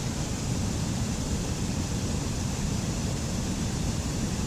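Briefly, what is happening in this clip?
Steady rush of a rocky mountain stream pouring over boulders and small cascades, an even wash of water noise that doesn't change.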